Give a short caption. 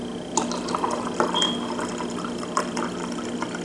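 Eggnog poured from a jug into a stemmed glass holding rum, filling it.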